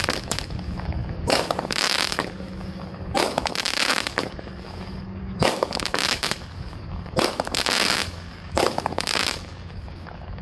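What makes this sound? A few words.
firework cake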